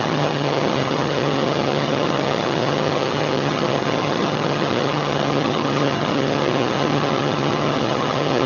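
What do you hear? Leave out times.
Steady mechanical hum with air noise, as from equipment ventilation, running evenly throughout.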